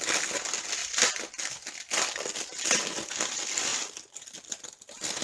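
Clear plastic bag of diamond painting drill packets crinkling irregularly as hands handle it and the small plastic packets inside.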